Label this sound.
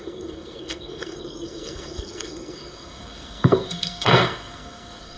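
bayonet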